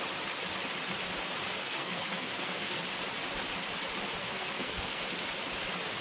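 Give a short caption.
Waterfall: water pouring steadily over the upper drop of the falls, a constant even rush with no breaks or changes.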